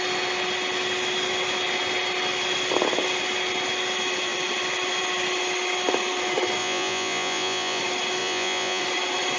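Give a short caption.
Electric mixer beating whipping cream made from whipping powder and milk, its motor running with a steady whine. There are a few light knocks along the way.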